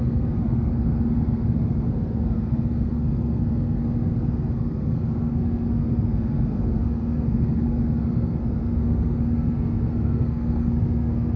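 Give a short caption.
Airbus A320 jet engines and airflow heard inside the cabin during the climb after takeoff: a steady, loud drone with a deep rumble and a constant low hum.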